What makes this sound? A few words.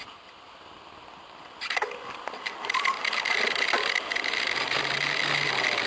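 wind noise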